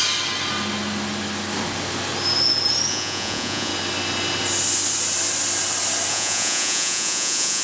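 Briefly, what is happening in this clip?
Heavy machine-tool noise from cutting a large steel crankshaft: a steady mechanical drone with a low hum and a few short high metallic squeals.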